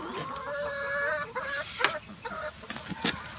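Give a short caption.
A flock of hens clucking and calling, with several drawn-out, held calls one after another, and a few sharp knocks mixed in.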